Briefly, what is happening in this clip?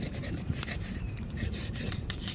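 Rapid, repeated rasping scrapes over a low rumble.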